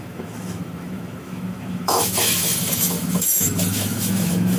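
Metal spatula scraping and clanking against a steel kadhai and plate as the cooked Mysore pak is emptied out. The clatter starts about halfway through, with the loudest clank near three and a half seconds in.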